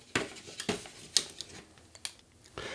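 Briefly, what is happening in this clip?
Mostly quiet, with about six faint, short clicks and rustles spread through: fountain pens being handled on a cloth-covered surface.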